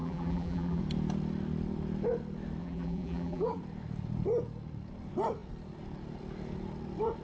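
A dog barking six times in short, separate barks over several seconds, over a steady low hum.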